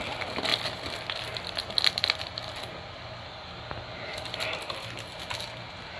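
Irregular crinkling and crackling of a Blu-ray case and its wrapping being handled as it is opened. There is a denser run of clicks about one and a half seconds in, then a quieter stretch.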